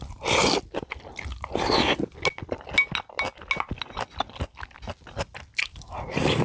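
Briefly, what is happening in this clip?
Close-miked chewing of a big mouthful of meat dumpling topped with kimchi, heard as a dense run of short, sharp mouth clicks and crunches, with a few louder bites now and then.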